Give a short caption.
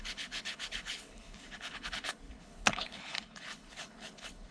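Brass lighter case parts being wet-sanded by hand with P800 waterproof sandpaper and soapy water.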